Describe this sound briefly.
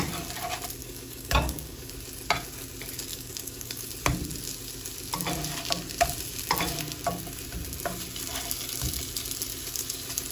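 Beef burger patties sizzling as they fry in a nonstick pan, while a spatula is slid under them and flips them, scraping and tapping against the pan in a series of sharp knocks.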